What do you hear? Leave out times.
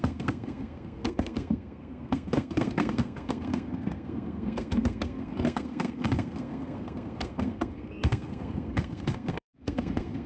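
Large fireworks display: a dense, unbroken barrage of aerial shell bursts, with crackling growing stronger in the latter part.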